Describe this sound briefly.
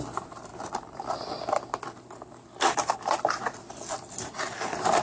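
A small cardboard box and its plastic packaging being opened and handled by hand.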